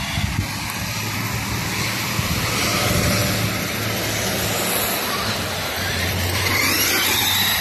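Traxxas Stampede RC monster truck driving on asphalt: a steady whirring hiss from its drivetrain and tyres, with a whine that rises and falls about seven seconds in.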